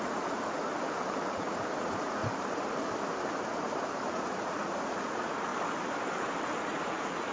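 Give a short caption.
Shallow stream rushing over rocks and small cascades, a steady, even rush of water.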